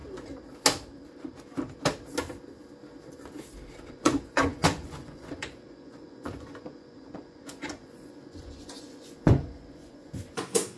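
Sheet material being handled and positioned on the bed of an Epilog laser engraver: scattered knocks and clicks, the loudest about nine and a half seconds in and another near the end, over a steady machine hum.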